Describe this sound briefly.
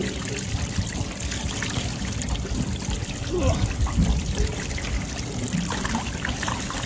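Water lapping and trickling against the side of a small boat.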